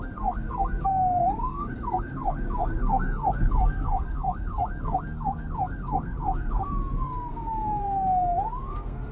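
Police car siren cycling through a fast yelp, about three sweeps a second, with two slower wails that fall in pitch and then rise again, over a low rumble.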